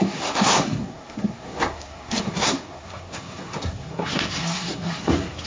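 A steel trowel scraping modified thinset mortar across the back of a pre-sloped foam shower pan half, then rubbing and light knocks as the pan half is lifted and laid down onto the mortar bed. The scrapes come in short strokes, the loudest near the start and about two and a half seconds in.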